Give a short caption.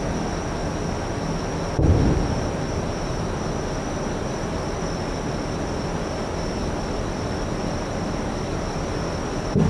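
Distant aerial firework shells bursting: seven sharp bangs spaced unevenly.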